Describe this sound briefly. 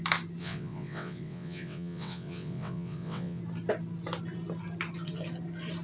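Close-up eating sounds: scattered short clicks and crunches of chewing raw leaf vegetables and of fingers picking at rice and fish.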